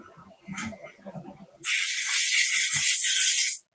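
Sandblast cabinet blast gun firing a burst of compressed air, a steady hiss that starts a little before halfway, lasts about two seconds and cuts off suddenly.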